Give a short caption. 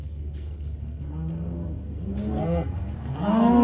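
A herd of black beef cows and calves in pens bawling over and over, several calls overlapping.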